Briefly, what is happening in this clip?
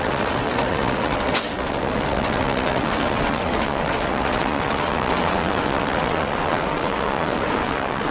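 Long stainless-steel passenger train rolling past at speed, a steady rushing rumble of wheels on rail.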